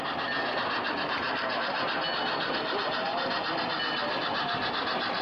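Steady mechanical running noise with a fast, even pulse, from model trains running on a layout.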